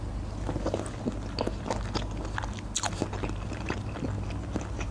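Close-miked chewing of a mouthful of food, with short wet mouth clicks scattered through. The sharpest click comes about three seconds in.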